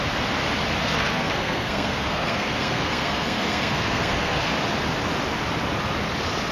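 Steady wind rushing over the camera microphone, a constant noise heaviest in the low end.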